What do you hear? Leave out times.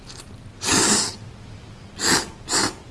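A man slurping miso ramen noodles.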